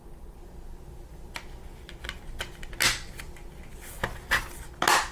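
Clear plastic Blu-ray case clicking and snapping as it is handled and closed, with the disc pressed onto its hub: a handful of sharp plastic clicks, the loudest about three and five seconds in.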